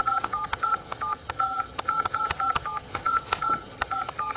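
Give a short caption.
DTMF touch-tones from a telephone keypad.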